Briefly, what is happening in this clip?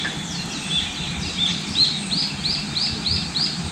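Japanese bush warblers (uguisu) singing, several held whistled notes each breaking into a quick higher warble, among rapid runs of repeated high chirps.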